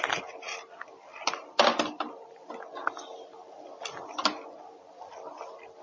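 Scattered light clicks and knocks of a computer mouse and an external keyboard being handled on a wooden table, the loudest knock about one and a half seconds in, over a faint steady hum.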